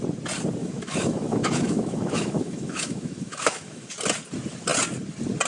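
Hoes scraping and swishing through a heap of dusty peanut kernels and shells, a quick rustling stroke about every two-thirds of a second, the strokes getting sharper near the end.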